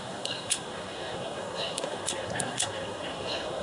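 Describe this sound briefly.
Lighter clicking as a corn cob pipe is relit: several sharp, short clicks at irregular intervals over a steady background hiss.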